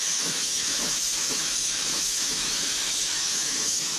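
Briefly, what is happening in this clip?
Compressed-air gravity-feed spray gun spraying acrylic paint onto a car bumper.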